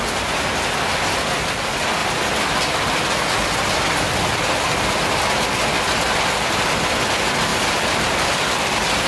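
Rain falling steadily, an even dense hiss that grows slightly louder.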